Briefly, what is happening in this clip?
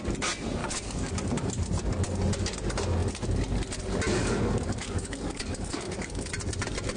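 Twin-shaft shredder running, its rotors of cutter discs turning with a steady low machine hum.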